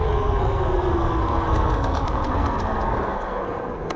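Kaabo Wolf Warrior electric scooter at speed: its hub-motor whine falls steadily in pitch as the scooter slows, and the wind and tyre rumble fade with it.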